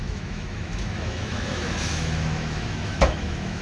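One sharp knife chop through fish into a wooden log chopping block a little after three seconds in, over a steady low rumble of traffic.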